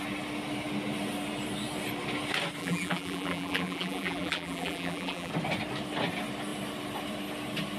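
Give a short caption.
JCB 3DX backhoe loader's diesel engine running steadily at a constant pitch while the machine works, with scattered sharp knocks and clanks throughout.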